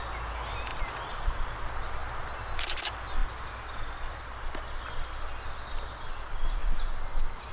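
A camera shutter firing a short burst of three or four frames about two and a half seconds in, over faint calls of forest songbirds and a steady low rumble.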